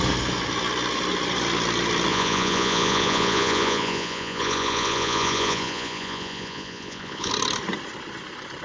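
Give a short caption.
Kubota M6040SU tractor's four-cylinder diesel engine working hard as the tractor churns through deep mud.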